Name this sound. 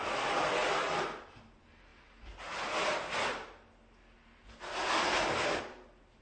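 trowel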